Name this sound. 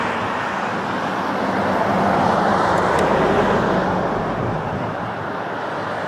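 jet airliner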